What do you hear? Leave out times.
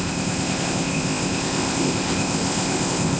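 Steady jet aircraft turbine noise: a continuous low rumble under a high whine made of several held tones.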